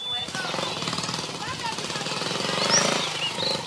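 A donkey braying: one long, rough, pulsing call that builds to its loudest about three seconds in. Small birds chirp over it.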